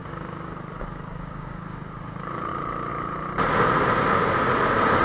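Motorcycle engine running with road and wind noise while riding, heard from the bike. The sound gets much louder all at once about three seconds in.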